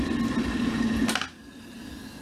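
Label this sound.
kettle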